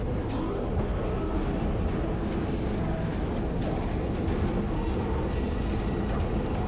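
Laser cutting machine running as it cuts stucco-embossed aluminium sheet: a loud, steady machine noise that does not let up.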